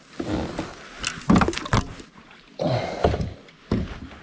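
Knocks and thumps on the plastic hull of a sit-on-top kayak as the paddle is picked up and handled, the loudest about one and a half seconds in, with a short swish near the end.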